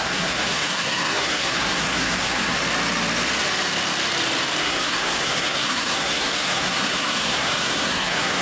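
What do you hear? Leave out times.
Diesel engines of a Massey Ferguson 375 tractor and an excavator running steadily.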